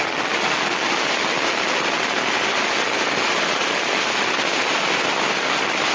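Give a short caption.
Steady rain falling on floodwater, an even hiss with no let-up.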